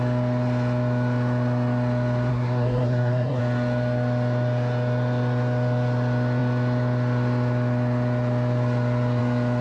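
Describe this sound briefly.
Gas leaf blower engine running steadily at full throttle: a constant drone with airy hiss, holding the same pitch throughout.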